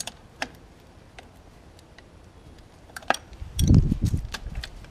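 Scattered light metallic clicks and taps of a wrench working the adjuster and lock nuts on a motorcycle's throttle-cable bracket at the throttle bodies. A short burst of low rumbling handling noise comes about three and a half seconds in.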